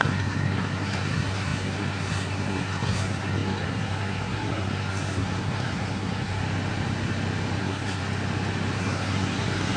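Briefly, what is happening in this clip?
Steady low hum and rush of an idling car, heard from inside.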